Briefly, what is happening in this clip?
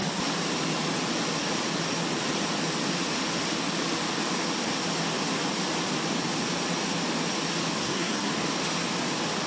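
Rolls-Royce Trent 1000 turbofan on a Boeing 787 running up during an engine start.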